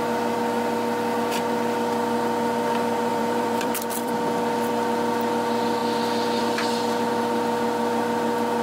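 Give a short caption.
Light clicks and taps of heater-core pipe fittings and a brass heater valve being handled and fitted on a workbench, with a few brief squeaks, over a faint steady hum of several pitches.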